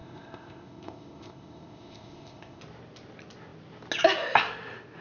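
A baby gagging and coughing in one short, harsh burst about four seconds in, a gag reflex at his first taste of carrots.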